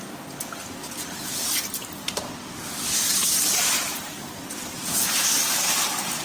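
A rubber floor squeegee pushed through standing rainwater on a concrete floor, sloshing the water in three swishes, the middle one loudest. Small drops tick faintly between the strokes.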